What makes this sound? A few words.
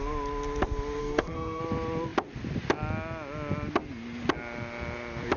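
singing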